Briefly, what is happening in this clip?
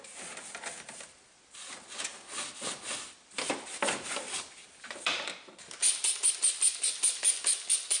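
Bristle brush scrubbing a soapy, wet engine bay, including a ribbed rubber intake hose, with back-and-forth strokes.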